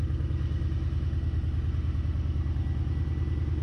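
A 2008 Ford Mustang GT's 4.6-litre three-valve V8 idles loud and steady, heard close up from the open engine bay.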